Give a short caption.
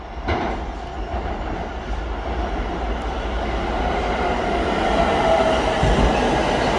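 R160B subway train running along the tracks.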